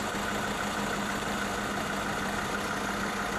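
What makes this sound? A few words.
vehicle engine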